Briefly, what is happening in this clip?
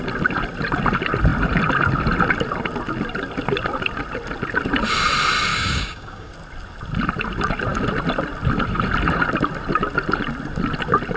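Scuba diver's regulator breathing underwater.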